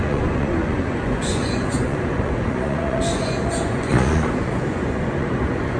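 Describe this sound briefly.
New York City subway J train running: a steady low rumble with a few sharp clicks and rattles.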